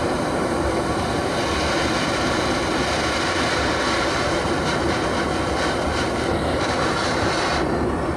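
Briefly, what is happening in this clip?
Handheld butane torch running with a steady hiss, its flame heating a thermochromic banger on a dab rig before a dab.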